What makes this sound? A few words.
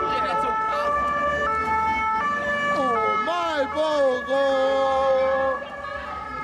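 siren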